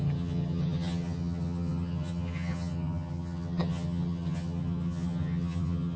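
An engine running steadily at idle, a low, even drone that does not change, with a few faint clicks about one, two and a half and three and a half seconds in.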